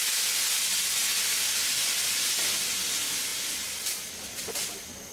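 Water poured into hot oil and fried spices in a frying pan, hissing loudly as it hits the oil and slowly dying down as it settles to a bubble. A few light knocks of the metal spatula against the pan near the end.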